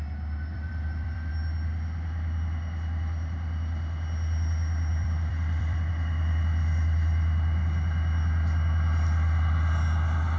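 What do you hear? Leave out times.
NYSW diesel-electric locomotive hauling a freight train of covered hoppers, its engine humming steadily low and growing louder as it approaches and comes alongside.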